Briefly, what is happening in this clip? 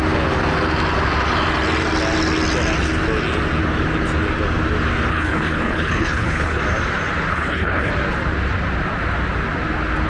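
Steady traffic noise from a multi-lane highway, cars and larger vehicles rolling past.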